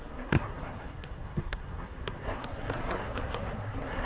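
Wind buffeting the microphone as a steady low rumble, with scattered light ticks and taps.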